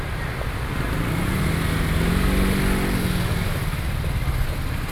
Yonghe District, New Taipei City - Follow the footsteps
Follow the footsteps, Sony PCM D50 + Soundman OKM II